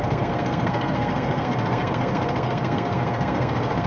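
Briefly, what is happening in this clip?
A steady mechanical whir with a constant hum riding on it, even and unchanging.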